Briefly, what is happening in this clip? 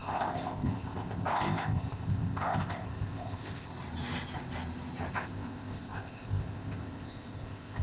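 Hydraulic excavator's diesel engine running steadily while its bucket tears into a brick building. Crashes and clatters of falling rubble come several times.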